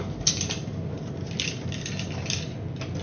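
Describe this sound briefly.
Rigid plastic toploader card holders and trading cards being handled: scattered light clicks, taps and rustles, a few sharper knocks among them, over a steady low hum.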